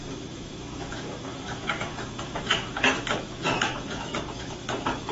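Metal measuring spoons clicking lightly against small plastic cups as liquid is spooned from one cup into the next. The clicks come in an irregular scatter, starting about one and a half seconds in.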